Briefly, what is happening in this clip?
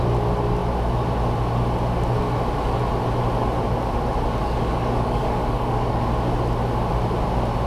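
Cessna 172's engine and propeller droning steadily, heard inside the cabin, the pitch stepping down a couple of times as power comes off for the landing and rollout.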